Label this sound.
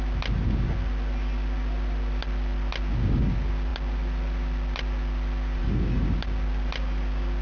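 mouse click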